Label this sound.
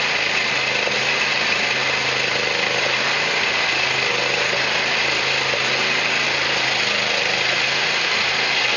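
mower engine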